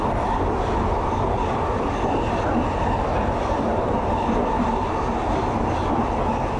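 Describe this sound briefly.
Victoria Line Tube train running through its tunnel, heard from inside the carriage.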